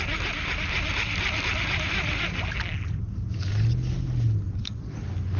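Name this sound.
boat motor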